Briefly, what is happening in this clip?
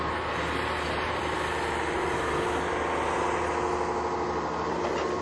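Daewoo DE12TIS six-cylinder turbo diesel of a Daewoo SL340LC-V excavator running steadily while the machine travels on its steel tracks, with track clatter.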